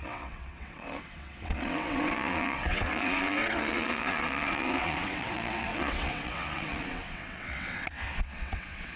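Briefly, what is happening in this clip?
Kawasaki 250 motocross bike's engine on the race track, revving hard and falling off again and again as the throttle is opened and rolled off, its pitch climbing through each gear, heard from on board with wind noise on the microphone.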